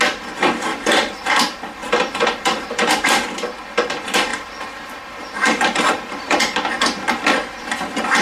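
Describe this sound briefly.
Hand work on parts in a car's engine bay: irregular clicks, knocks and rattles of metal and plastic being handled, coming in short clusters.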